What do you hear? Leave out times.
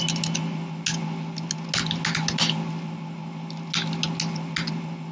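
Computer keyboard keystrokes typing in quick irregular bursts with short pauses between, over a steady low hum.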